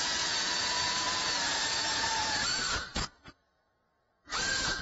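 FPV quadcopter's brushless motors and propellers whining at high throttle, the pitch shifting a little. The sound cuts off about three seconds in, and after a second of near silence the motors spin up again sharply near the end.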